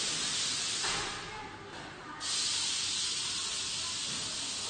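Compressed air hissing in two sudden bursts: the first cuts off about a second in, and the second starts about two and a half seconds in and stops near the end.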